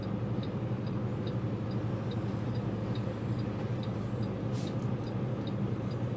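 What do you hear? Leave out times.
Vehicle engine idling steadily from inside the cab.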